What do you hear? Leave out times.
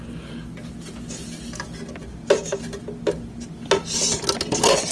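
Scattered metal clicks and clanks as the painted metal cover of an old manual motor starter box is worked loose and lifted off.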